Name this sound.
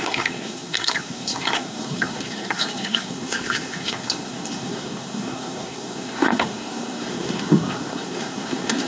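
pouring water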